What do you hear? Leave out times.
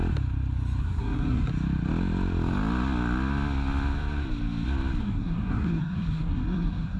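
Yamaha YZ250F motocross bike's four-stroke single-cylinder engine, heard from on board, revving hard and easing off over and over as it is ridden round a dirt track: the pitch climbs through each gear and drops back at each shift or corner.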